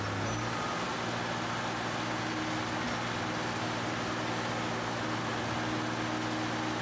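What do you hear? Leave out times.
The engine of a 1989 Al-Jon 400 metal baler running steadily and loudly. Its note changes several times as the load on it shifts.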